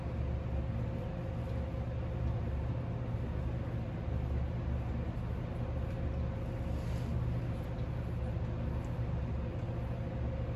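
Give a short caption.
A steady low hum.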